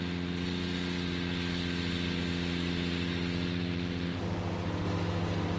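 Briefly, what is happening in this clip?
Ventrac 4500 compact tractor's engine running steadily with its five-blade wide area mower deck cutting heavy grass and foxtail.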